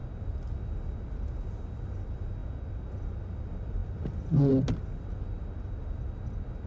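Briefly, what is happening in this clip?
Steady low rumble of a vehicle's engine and tyres driving on a snow-covered highway, heard from inside the cabin.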